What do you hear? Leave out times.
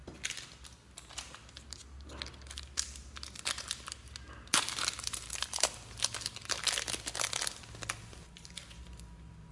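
Hands handling glossy slime and a small plastic bag over a tub: irregular crinkling with sticky crackles and pops, coming in bursts.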